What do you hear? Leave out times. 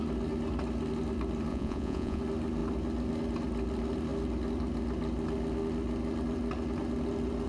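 Lancia Stratos rally car's mid-mounted Ferrari Dino V6 idling, heard close to its exhaust pipes. The note is steady.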